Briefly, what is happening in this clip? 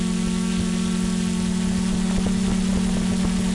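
Quadcopter motors and propellers buzzing steadily at one pitch over a hiss, as heard by the camera mounted on the hovering drone.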